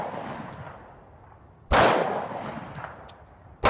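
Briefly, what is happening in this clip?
Glock 20SF pistol firing 10mm Auto, 180-grain full metal jacket target loads.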